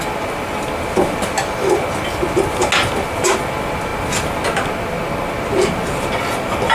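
Scattered metallic clinks and clanks of a pry bar and the cast-iron crankcase halves of a Kohler KT17 twin as the case is split apart, with the sharpest knocks about two and a half seconds in and again near the end.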